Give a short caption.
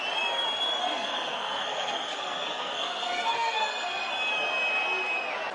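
Stadium football crowd, with many fans whistling: overlapping held and gliding whistles over a general crowd din.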